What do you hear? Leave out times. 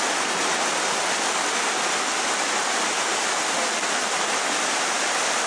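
A thin waterfall falling from a rock ledge and splashing into a shallow plunge pool: a steady, even rushing hiss of falling and splashing water that does not change.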